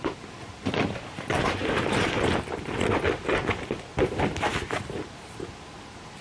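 Rustling and clicking of a cream shoulder bag being handled and packed by hand, its fabric crinkling and its metal clasp knocking, in a quick irregular run of short sounds that thins out near the end.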